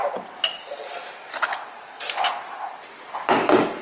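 A metal teaspoon scraping and clinking inside a jar as chocolate spread is scooped out: a handful of short clinks and scrapes, with a louder clatter near the end.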